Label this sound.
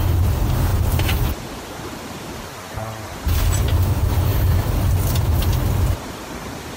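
leaf rustling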